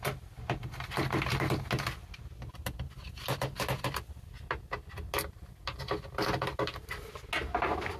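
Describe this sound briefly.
Irregular light clicks and ticks of a small screwdriver working the captive screws in a laptop's bottom cover, with the tool tip tapping and turning in the screw heads.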